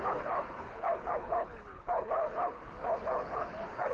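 A dog barking repeatedly at a man, in quick runs of about three barks roughly once a second.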